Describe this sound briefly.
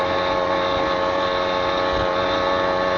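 Vehicle engine running steadily while under way.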